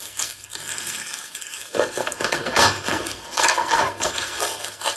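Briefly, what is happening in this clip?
Clear plastic takeout clamshell being handled and its lid opened: irregular plastic crinkling and crackling.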